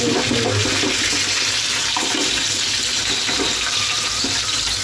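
Masala-coated crabs deep-frying in hot oil in a pan, a steady sizzle with a few faint clicks; the crabs have been turned and are crisping on the second side.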